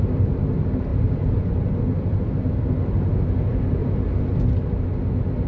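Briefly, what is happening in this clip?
Steady road and engine noise heard from inside a car's cabin while it drives at highway speed: a constant low drone with a faint hum, and a few light clicks.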